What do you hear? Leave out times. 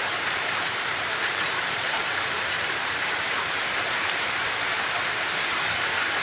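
Steady rain falling: an even, unbroken hiss of many drops, with the odd single drop ticking out above it.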